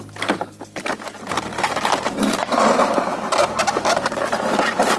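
Stiff clear plastic blister packaging crinkling and clicking as it is handled and a model car is pulled from it, busier from about one and a half seconds in.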